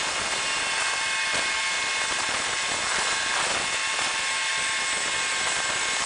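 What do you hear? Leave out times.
Fast-forwarded dockside ambience: a dense, steady hiss full of rapid clicks and crackles, with a few thin high whines running through it.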